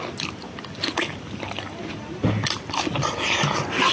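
Close-miked chewing and mouth sounds of a man eating a mouthful of rice and boiled pork, with a few sharp clicks, the loudest about two-thirds of the way through.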